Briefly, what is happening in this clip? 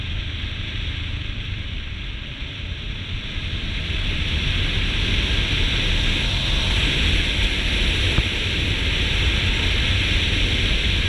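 Motorcycle at road speed.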